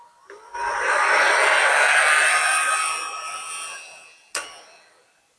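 Two switch clicks, then a heat gun's blower spinning up into a rushing air sound with a thin fan whine. It builds over about a second and then fades away, with another sharp click about four and a half seconds in. This is a heavy load being drawn from a 12 V LiFePO4 battery through an inverter.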